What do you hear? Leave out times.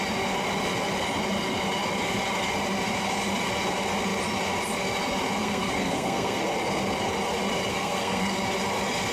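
Drax biomass hopper wagons of a freight train rolling past at speed: a continuous loud rumble and rattle of steel wheels on rail.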